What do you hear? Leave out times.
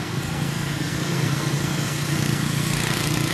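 A steady low hum like a motor running.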